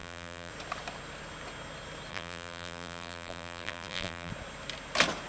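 Scattered light clicks and knocks as a person climbs into and settles in the cabin of a parked Cessna 337 Skymaster, with one sharper, louder knock about four and a half seconds in, over steady outdoor background hiss.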